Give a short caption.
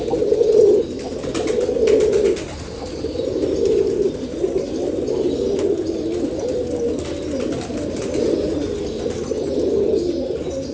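Albanian domestic pigeons cooing over and over, low and unbroken, one coo running into the next. A few short sharp clicks sound now and then.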